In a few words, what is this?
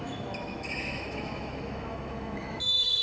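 whistle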